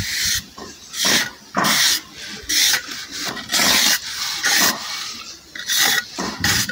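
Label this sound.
trowel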